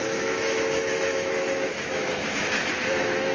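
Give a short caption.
A passing train sounds two long chord blasts.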